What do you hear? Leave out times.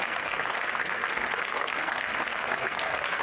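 Audience applauding.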